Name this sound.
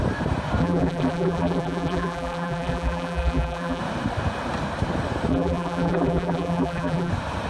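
paver engine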